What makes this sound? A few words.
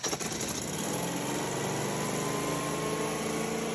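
generator engine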